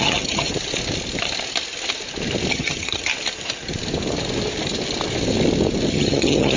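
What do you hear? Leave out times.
Mountain bike riding down rocky singletrack: a steady rush of wind and tyre rumble on the bike-mounted microphone, with sharp clicks and rattles from the bike over rocks.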